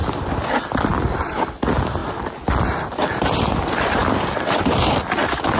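Footsteps crunching through deep snow on snowshoes, about one step a second.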